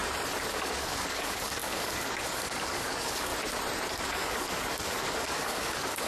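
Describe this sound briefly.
Steady rain falling, an even hiss with scattered drop ticks throughout.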